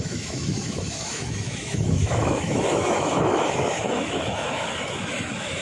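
Wind rumbling on the microphone over the rush of rough, storm-driven sea surf breaking on a beach. The noise grows fuller about two seconds in.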